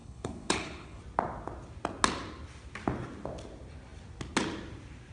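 Baseballs thrown in short hops knocking on the turf and being scooped into a leather glove: a string of sharp knocks, several in close pairs, about one a second, the louder ones followed by a short echo.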